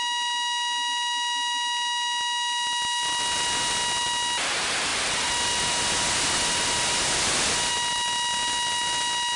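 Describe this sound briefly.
Demodulated FM downlink audio from the AO-92 (Fox-1D) amateur satellite: a steady, high beeping tone, broken by bursts of static hiss where the signal fades into the noise.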